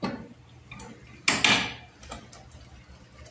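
A spoon stirring thick cassava-flour porridge (pirão) in a stainless steel pot, giving a few scattered light knocks and scrapes against the pot, the loudest about one and a half seconds in.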